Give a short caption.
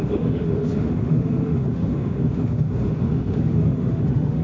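Car interior noise while driving: steady engine and road rumble, mostly low in pitch and even in level.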